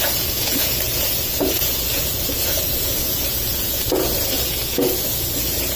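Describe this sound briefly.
Wooden spoon stirring minced-meat keema with peas in a non-stick frying pan, with irregular knocks and scrapes of the spoon against the pan. A faint sizzle from the still-hot pan.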